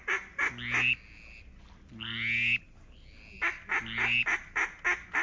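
Mallard hen quacking on a hand-blown duck call to work a circling duck: long drawn-out quacks, each followed by a run of quick short quacks, repeated several times.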